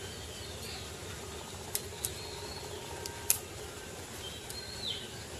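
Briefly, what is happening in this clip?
Plastic toy train track pieces clicking against each other and tapping on a hard tiled floor as they are fitted together.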